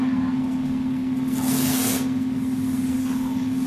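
A faint steady low hum, with a short hissing rustle about one and a half seconds in.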